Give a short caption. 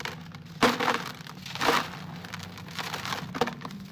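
Dry sand-cement blocks crushed by hand in a plastic tub: irregular, sharp crunches as the blocks crack and crumble, with gritty crumbs and powder falling between them.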